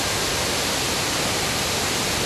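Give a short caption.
Bou Sra waterfall's water rushing down in heavy flow.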